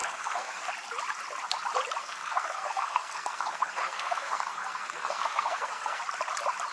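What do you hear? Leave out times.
Small stream flowing steadily, a continuous faint babbling of water with many tiny splashes and gurgles.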